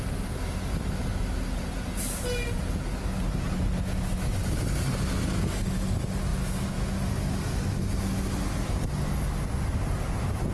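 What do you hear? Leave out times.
Bobcat skid-steer loader's diesel engine running steadily as it works dirt, over a steady low rumble of traffic.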